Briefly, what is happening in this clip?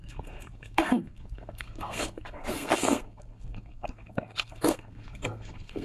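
Close-miked biting and chewing of a whole pale green squash: irregular wet crunches and mouth smacks over a steady low hum.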